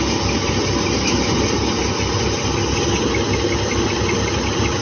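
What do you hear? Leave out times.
Tractor-driven threshing machine running steadily under load as sheaves are fed in, the threshing drum's hum mixed with the engine.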